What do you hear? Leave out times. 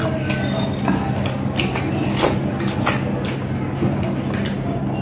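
Close-up mouth sounds of eating chilli chicken with the fingers: scattered wet smacks and clicks of chewing and finger licking.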